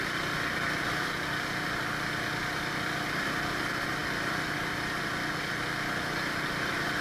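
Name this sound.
pressure washer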